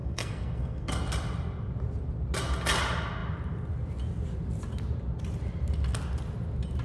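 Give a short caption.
A few scattered thumps and knocks.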